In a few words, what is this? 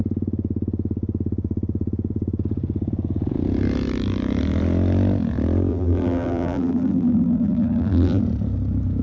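ATV engine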